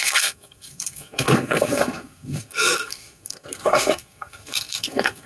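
Scattered rustles and plastic clicks as a folding plastic watercolour palette is closed up and set down on a wooden table, with one sharper knock about one and a half seconds in.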